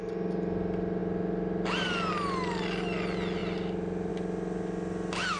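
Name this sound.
electric drill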